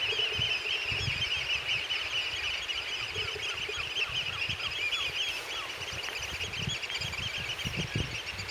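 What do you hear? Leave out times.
A large flock of birds calling in a dense, continuous chorus of short, high, repeated calls. Wind gusts on the microphone underneath.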